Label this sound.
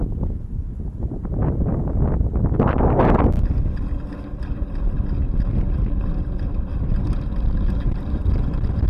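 road noise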